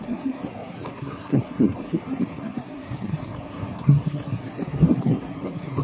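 Antique fusee pocket watch movement ticking: light, even high ticks a few times a second, with some low handling bumps.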